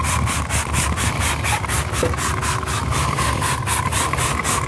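Trigger spray bottle of degreaser being pumped rapidly onto a car tire and wheel: quick repeated spritzes, about four a second, with a sharper click about one and a half seconds in.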